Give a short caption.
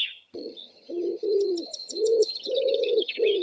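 Small birds chirping and trilling, several calls overlapping.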